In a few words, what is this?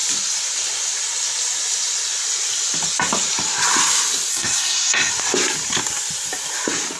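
frying food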